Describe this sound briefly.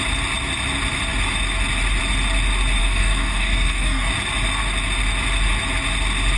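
Dirt-track race car engine running steadily, heard from inside the open cockpit, with the engines of the surrounding race cars mixed in.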